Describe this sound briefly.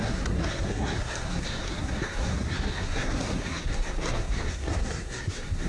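Wind rushing over the microphone of a mountain bike descending a rooty, bumpy trail, with constant rattling and knocks from the bike over the roots and bumps.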